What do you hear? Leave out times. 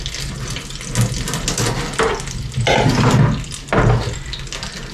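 A fork scraping and clinking in the pulled-out drawer of a Cosori Dual Blaze TwinFry air fryer as a roasting chicken is turned, with the hot juices sizzling. Scattered clicks and knocks.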